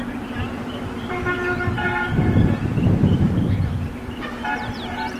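Outdoor ambience with two stretches of steady pitched tones, each with several overtones, about a second in and again about four and a half seconds in. Between them a louder low rumble runs for nearly two seconds. Faint high chirps sound throughout.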